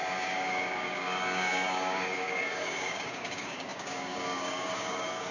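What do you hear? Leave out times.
Steady engine drone with a mix of held tones.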